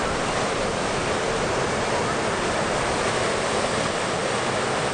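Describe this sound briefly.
Sea surf breaking and washing up the shore, a steady rushing noise.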